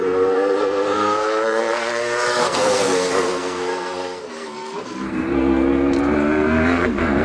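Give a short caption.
Wolf GB08 Thunder 1150 cc race prototype engine at full throttle, its pitch climbing and dropping again and again as it shifts up through the gears.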